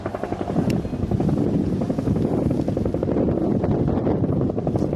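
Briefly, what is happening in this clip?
Firefighting helicopter flying past at a distance.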